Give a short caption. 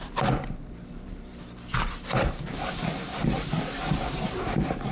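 Kitchen knife slicing through a zucchini onto a wooden cutting board.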